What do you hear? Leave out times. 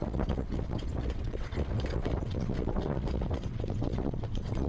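Harness horse's hooves beating rapidly on a dirt track at speed, heard from the cart behind it, with low rumbling wind noise on the microphone.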